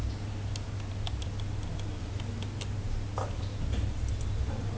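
Computer keyboard keys tapped at an irregular pace, single sharp clicks while an email address is typed, over a steady low hum.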